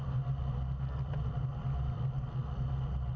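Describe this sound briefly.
Loud, steady wind rush and road rumble on a bike-mounted action camera's microphone while riding in a road-race bunch at speed, a deep low rumble that never lets up.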